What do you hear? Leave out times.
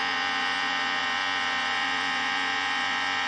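Electric hair clippers running continuously with a steady buzz.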